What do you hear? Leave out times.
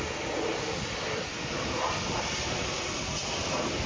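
High-pressure washer jet spraying water against a truck: a steady, loud rushing hiss whose tone shifts now and then as the spray moves over the surface.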